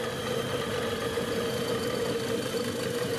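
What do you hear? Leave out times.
Electric line-spooling machine running steadily as it winds fishing line onto a reel spool under tension.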